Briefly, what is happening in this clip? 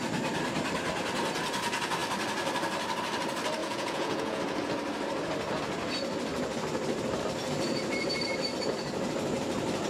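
Ride-on live-steam scale train rolling along its small track, the wheels clicking steadily over the rail joints. The sound is heard from aboard a riding car.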